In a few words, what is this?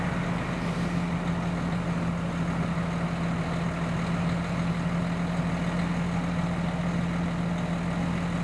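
fire truck engine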